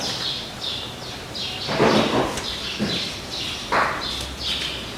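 Small birds chirping: a continuous run of short, high, quick chirps. About two and four seconds in come two brief, louder handling noises as the power steering pump is set in place against the engine.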